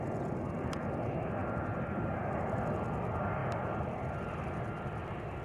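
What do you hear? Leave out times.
Boeing 767 airliner on final approach, its twin jet engines making a steady rumbling roar with a faint thin whine above it.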